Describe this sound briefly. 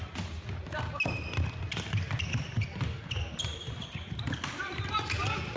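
Floorball play in a sports hall: repeated sharp clicks and knocks of sticks and the plastic ball, and footsteps thudding on the court floor, with players' and spectators' voices calling out.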